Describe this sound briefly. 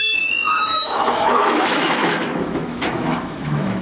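Truck hydraulic lift gate in operation: a steady hum.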